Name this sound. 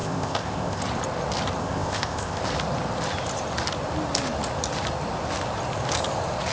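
footsteps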